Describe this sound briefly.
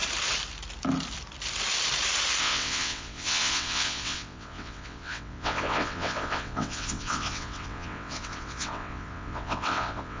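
Plastic food wrapping and a paper tissue being handled: crinkling and rustling, with scattered sharp clicks and knocks.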